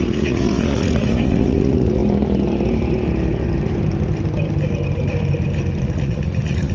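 Motorcycle engine running under way at low speed, recorded on board the bike, with its pitch rising about half a second in as it accelerates.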